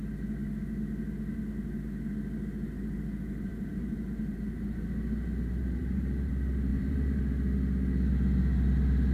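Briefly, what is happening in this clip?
Ursus C-355 tractor's four-cylinder diesel engine running steadily under heavy load while pulling a two-furrow plough through heavy ground.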